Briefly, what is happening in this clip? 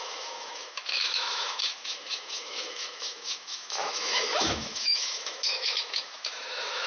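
Small steel hand tools and brass oil-burner parts clinking and tapping against each other in gloved hands, in short irregular clicks with brief metallic rings.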